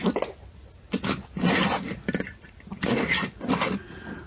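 Die-cast metal toy cars being turned by hand and set down on a wooden floor: a handful of short clicks and scrapes, spread through the few seconds.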